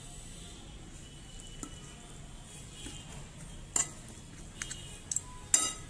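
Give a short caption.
A steel spoon scraping and clinking against a ceramic plate as cooked rice is spooned out and spread.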